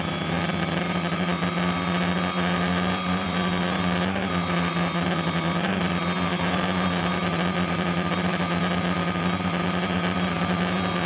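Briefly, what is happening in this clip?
DJI Phantom quadcopter's four electric motors and propellers buzzing steadily, recorded close up by the GoPro mounted on the drone, as it hovers and drifts slowly.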